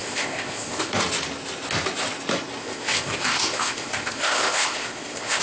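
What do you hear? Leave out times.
Cardboard packaging being handled: boxes and inserts pulled, slid and opened, with irregular knocks, scrapes and rustles.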